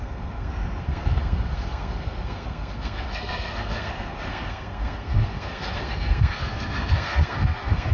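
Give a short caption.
Jet noise from the Learjet 60XR's twin Pratt & Whitney PW305A turbofans.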